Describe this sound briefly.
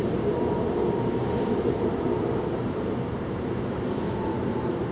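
A steady, low rumble of background noise, with faint high tones drifting in and out now and then.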